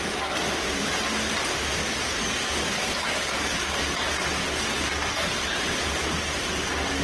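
Dairy barn ambience: a steady low hum and hiss, broken by several sharp metallic clacks as Holstein cows feed with their heads through a metal headlock feed barrier.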